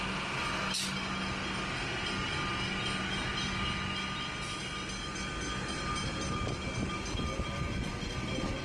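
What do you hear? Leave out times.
Comeng electric suburban train running past at close range: a steady hum under a whine that slides in pitch.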